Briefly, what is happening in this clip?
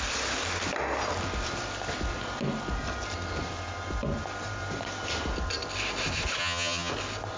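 Kitchen knife slicing and dicing a shallot on a chopping board: a run of irregular sawing cuts and light taps of the blade on the board.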